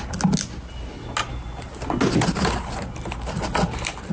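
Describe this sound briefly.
Fingers handling and pressing a small plastic multi-pin hall-sensor connector into its socket on a Ninebot Max controller.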